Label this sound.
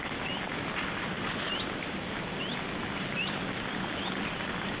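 bird chirps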